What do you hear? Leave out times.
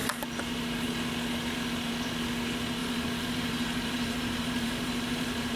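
A steady low mechanical hum, with a few sharp clicks scattered through it.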